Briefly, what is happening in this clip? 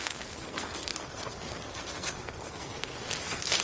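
Footsteps walking through dry grass, brush and leaf litter.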